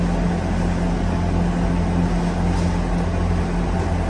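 Steady machine hum: an even drone with one constant low tone, unchanging throughout.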